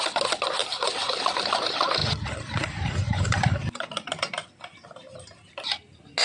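Cake batter being beaten with a metal utensil in a steel bowl: rapid, continuous clicking of the utensil against the bowl that stops about four and a half seconds in, followed by a couple of single clicks.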